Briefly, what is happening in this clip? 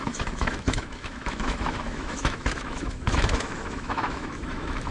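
Santa Cruz Megatower V2 mountain bike being ridden on a rough trail: tyres rolling over dirt with frequent knocks and rattles, under a steady low rush of wind on the camera microphone.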